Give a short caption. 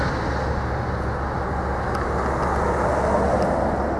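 Amtrak Cascades passenger train passing at speed, its EMD F59PHI diesel locomotive drawing Talgo coaches.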